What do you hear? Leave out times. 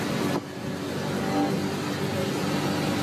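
A car engine pulling hard under full throttle over steady road and wind noise.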